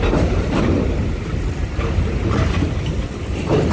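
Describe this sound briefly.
Diesel box trucks driving slowly one after another over a steel ferry ramp. Their engines make a low rumble, and repeated clanks and knocks come as the wheels cross the grated ramp plates.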